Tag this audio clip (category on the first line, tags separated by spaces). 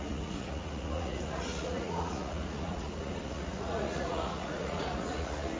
Sound effects > Vehicles
anno clapham-junction london platform railway station train